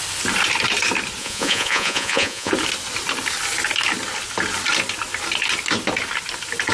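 Green mussel shells clattering against each other and the metal pot as they are stirred, in irregular sharp clicks over a steady sizzle.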